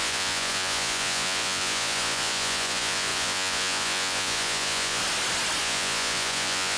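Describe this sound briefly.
7-tonf-class kerosene/liquid-oxygen rocket engine for the Korean launch vehicle firing at steady thrust in a hot-fire test: a loud, even rushing noise with no change in level or pitch.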